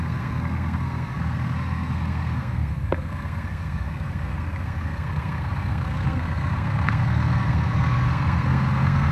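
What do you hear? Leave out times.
Ford tractor's diesel engine running steadily as it pulls a mounted plough, its engine note shifting now and then.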